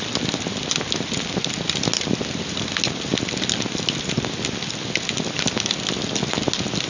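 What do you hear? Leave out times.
Metal kettle on a wood campfire giving a steady low hiss as it heats, with a few crackles.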